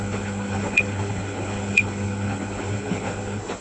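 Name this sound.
metronome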